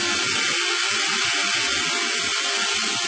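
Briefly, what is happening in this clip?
A machine running steadily: an even, loud hiss with a constant low hum beneath it that does not change.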